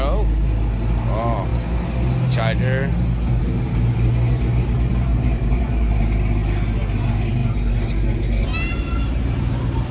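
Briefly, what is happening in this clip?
Classic American muscle-car engines idling and rumbling low and steady as the cars roll past one after another at walking pace.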